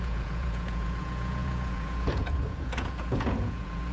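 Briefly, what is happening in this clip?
Tractor engine running steadily, with a few short metallic knocks and clanks over it, from the hitched muck spreader.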